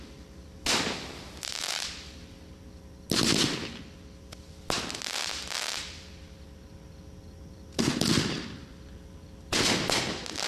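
AAH Fireworks 'The Castle' 500-gram aerial repeater cake firing its shots: a string of sharp bangs, each trailed by a short hiss, coming in irregular clusters a second or two apart.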